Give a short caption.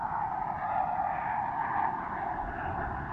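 Air rushing over a camera's enclosed housing on a weather-balloon payload, heard muffled.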